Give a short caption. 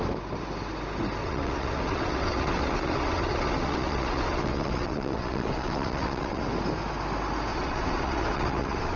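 Caterpillar 3126 inline-six turbo diesel of a Chevrolet C7500 bucket truck running steadily, with a thin steady whine above the engine note.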